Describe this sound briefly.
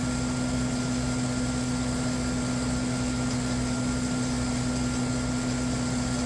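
Case 830 tractor running at a steady speed to drive a Gehl silo blower, with chopped corn being fed into the blower's hopper from a chopper box.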